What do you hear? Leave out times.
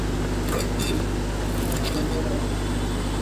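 A steady background hum.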